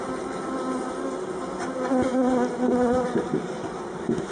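Honeybees buzzing in a steady hum around an opened Warré hive, swelling and wavering in pitch as bees fly close past. Near the end come a few short wooden knocks as the hive roof is set on.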